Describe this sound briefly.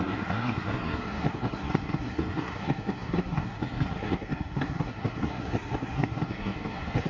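Express train passing at speed behind a WAP-4 electric locomotive.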